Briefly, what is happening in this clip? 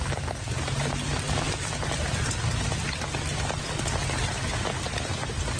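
Steady rain falling, with many close drops ticking sharply over an even hiss, and a steady low hum underneath.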